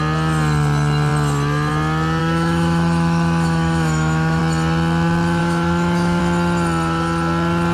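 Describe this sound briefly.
Engine-powered brush cutter with a new tip-saw blade, running at high speed while cutting tall grass and reeds.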